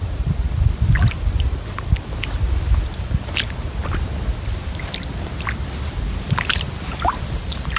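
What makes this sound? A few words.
footsteps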